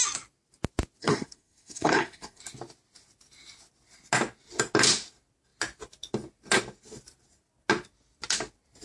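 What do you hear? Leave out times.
Large plastic toy building bricks clacking and knocking together as a toddler handles them and presses them on and off each other, in irregular clicks with short pauses between.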